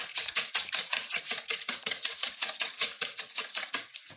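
Metal wire whisk beating raw eggs in a plastic bowl: fast, even clicking strokes, about six or seven a second, that stop about four seconds in.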